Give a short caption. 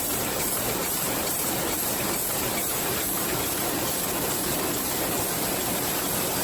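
Steady, unbroken din of punch presses running, their dies stamping hollow plug pins.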